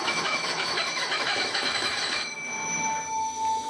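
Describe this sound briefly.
Freshly rebuilt 1969 Porsche 911T air-cooled flat-six starting for the first time and running, with its cooling fan whirring.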